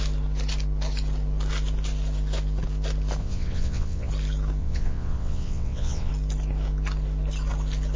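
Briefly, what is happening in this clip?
Metal spoon scraping and digging into freezer frost on a ball of balloon ice, with crisp frost crunching as it is bitten and chewed. A loud steady low hum underlies it all.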